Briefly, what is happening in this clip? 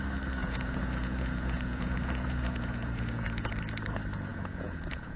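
Side-by-side UTV engine running as it drives a gravel road, with frequent ticks and rattles throughout.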